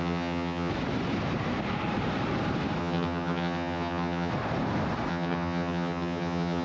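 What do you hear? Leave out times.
Steady road noise of a car cruising at highway speed: tyre roar on the pavement mixed with wind rush, even and unbroken throughout.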